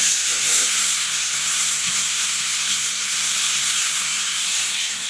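Steak sizzling in a cast-iron skillet over a campfire, a steady hiss that cuts off abruptly near the end.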